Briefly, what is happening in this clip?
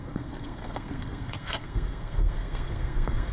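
Footsteps and a few sharp knocks as a hiker with a backpack steps through a wooden fence gap onto muddy ground.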